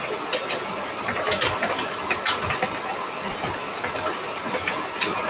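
Computer keyboard being typed on: faint, irregular keystroke clicks.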